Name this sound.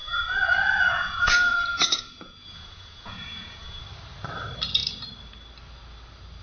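rooster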